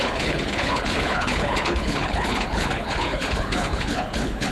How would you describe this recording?
2014-06-02. Manifestation to celebrate the Abdication of King Juan Carlos. A group of youths block the gate of the metro station in order to keep it open for more activists.